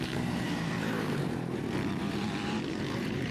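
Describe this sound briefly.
Several motocross bikes' engines running and revving as they race over a dirt track, the pitch rising and falling as riders work the throttle.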